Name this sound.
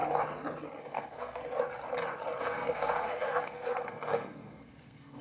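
spoon stirring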